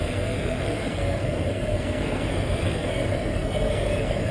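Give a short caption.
Airflow rushing past the cockpit of an SZD-51-1 Junior glider in flight, heard from inside the cockpit. It is a steady rush with a thin tone that wavers slowly up and down in pitch.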